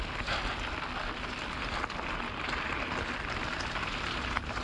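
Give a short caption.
Mountain bike riding fast down a rocky gravel trail: tyres crunching and rattling over loose stones, with wind on the microphone as a steady low rumble.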